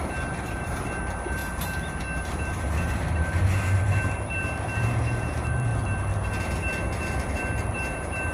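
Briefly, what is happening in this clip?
Freight train of boxcars rolling slowly past.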